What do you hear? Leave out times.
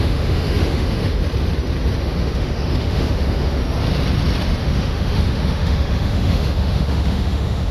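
Steady road noise inside a vehicle cabin at highway speed: a deep rumble from tyres and drivetrain with a rushing wash of wind, some of it buffeting the phone's microphone.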